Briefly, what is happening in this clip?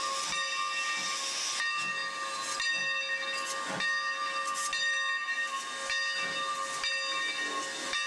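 Steam locomotive No. 7 of the Alberni Pacific Railway hissing steam, with a held whistling sound of several steady tones, cut by regular chuffs as it moves slowly.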